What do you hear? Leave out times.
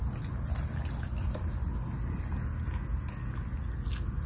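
Water being poured from a stainless-steel pot into a paper cup of instant ramen noodles: a faint, steady pour.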